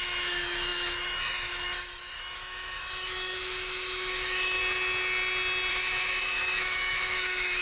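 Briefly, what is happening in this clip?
Dremel rotary tool running at high speed and cutting into steel drain-snake wire.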